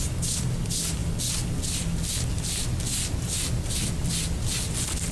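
Metal scraping tool rasping in quick, repeated strokes over oiled skin, about three strokes a second.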